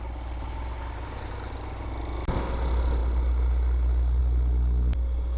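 A Vitacci Raven 250's 229cc air-cooled single-cylinder engine running steadily as the bike is ridden, under heavy wind rumble on the microphone. The sound steps up abruptly about two and a half seconds in and shifts again near the end where the footage is cut.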